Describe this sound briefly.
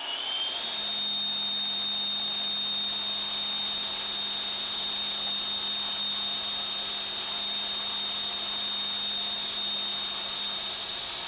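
Petrol block saw with a 4.5 hp Robin Subaru engine running and its 16-inch blade cutting concrete block.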